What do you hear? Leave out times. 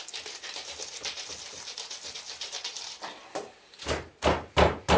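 Nitrile-gloved hands kneading and rolling two-part Milliput epoxy putty, a fast rubbing in short strokes that mixes the resin and hardener together.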